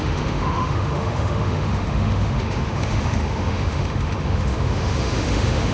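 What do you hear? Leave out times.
Street traffic.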